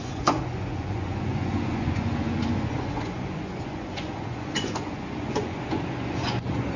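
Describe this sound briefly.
A motor vehicle engine running steadily in the background.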